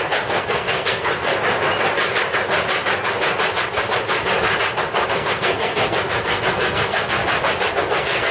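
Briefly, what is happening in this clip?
Steam locomotive 4960, a 2-8-2 Mikado, chuffing steadily at speed in a fast, even rhythm, with the cars' wheels clattering on the rails, heard from just behind the tender.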